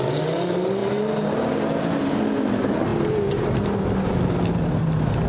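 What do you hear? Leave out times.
Lamborghini Gallardo Spyder's V10 engine revving in repeated rises and falls of pitch.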